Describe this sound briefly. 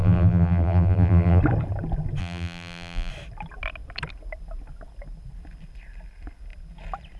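Scuba diver breathing through a regulator underwater, heard through the camera housing.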